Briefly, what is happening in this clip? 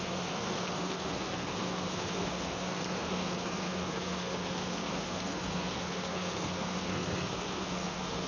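Steady rain with a constant low tone held underneath it, an audio 'frequency' track mixed with the rain and meant for headphone listening. Nothing changes from start to end.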